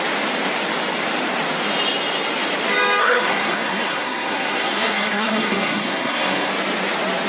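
Road traffic ambience: a steady hiss of passing vehicles, with vehicle horns tooting about one and a half and two and a half seconds in and again near the end.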